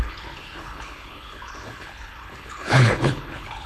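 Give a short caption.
A man gasping and sighing in short breathy bursts.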